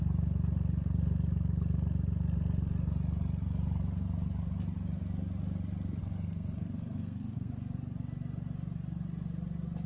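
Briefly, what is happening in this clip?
Suzuki Cappuccino's K6A three-cylinder turbo engine idling steadily through an aftermarket muffler.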